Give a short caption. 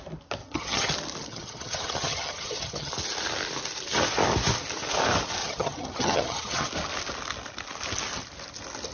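Plastic and paper packaging crinkling and rustling in irregular bursts as it is torn open and handled.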